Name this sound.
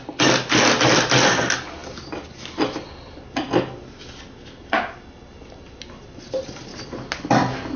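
impact wrench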